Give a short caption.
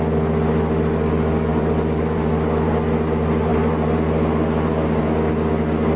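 Boat engine running loudly at a steady, unchanging speed as the boat cruises along the creek.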